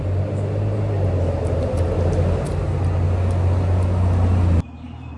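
A motor vehicle's engine running close by, a steady low hum that stops abruptly about four and a half seconds in.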